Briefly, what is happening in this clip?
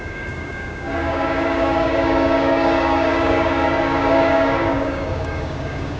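Diesel locomotive horn of an approaching train.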